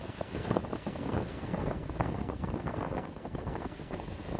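Wind buffeting the microphone over the churning wake of a boat under way, with its outboard motor running as a steady low hum underneath.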